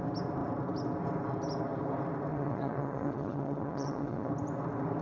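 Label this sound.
bird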